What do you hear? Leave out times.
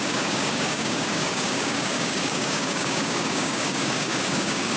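Flash-flood water rushing steadily down a channel.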